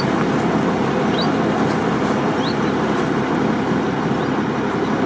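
Steady running noise of a small river ferry under way: engine drone and water churning in its wake. Early on there are three short, high, rising chirps, each about a second apart.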